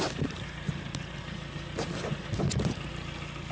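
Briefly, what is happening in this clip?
Yamaha 60 hp outboard motor running with a steady low hum.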